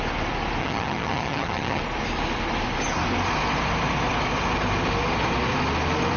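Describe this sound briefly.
Mercedes-Benz diesel bus engine running, its engine speed rising and falling several times as it pulls and changes gear.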